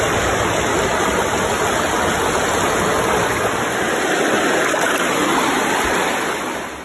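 Shallow, rocky stream running and burbling over stones close by, as a steady rush that fades out near the end.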